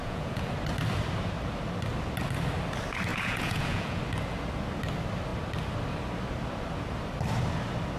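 A volleyball being hit and bouncing on a wooden gym floor: a string of irregular sharp smacks and thuds, the loudest about seven seconds in, over a steady low background hum.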